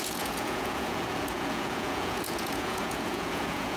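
Steady background room noise with a few faint clicks; no speech.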